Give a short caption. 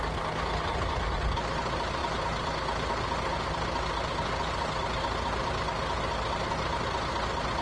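A motor vehicle engine running steadily.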